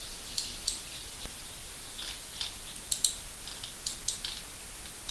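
Computer mouse clicking, a dozen or so faint clicks at uneven intervals, as objects are picked one after another on screen.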